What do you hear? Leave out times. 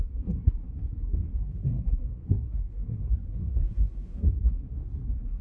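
Steady low rumble of a car driving, tyre and engine noise heard from inside the cabin.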